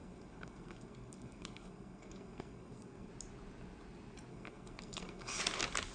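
Close-miked chewing of a soft, taffy-like sour dough candy: faint wet mouth clicks at first, then a louder run of crackly sounds about five and a half seconds in.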